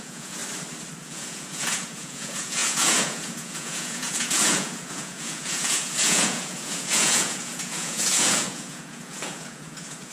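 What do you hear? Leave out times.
Clear plastic protective wrapping crinkling and rustling as it is handled and pulled off a bicycle frame, in many short crackles.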